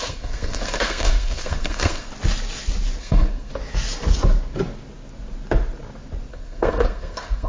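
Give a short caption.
Hands handling and opening sealed cardboard trading-card boxes on a tabletop: scattered scrapes, taps and rustles of cardboard and wrapping.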